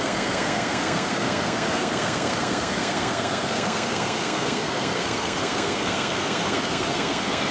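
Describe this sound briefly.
Rocky mountain stream rushing over a small cascade, a steady hiss of fast water.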